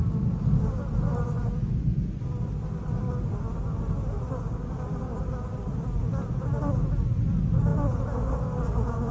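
Insect-like buzzing over a steady low rumble; the buzzing cuts off suddenly near the end, leaving only the low rumble.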